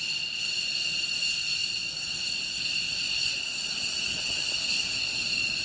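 Mitsubishi F-15J fighter's twin F100 turbofan engines running at taxi power as it taxis past: a steady, high-pitched turbine whine made of several tones over a jet hiss.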